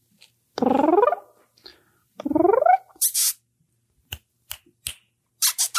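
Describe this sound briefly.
Short whistles and squeaky, meow-like calls made to catch a puppy's attention for a photo.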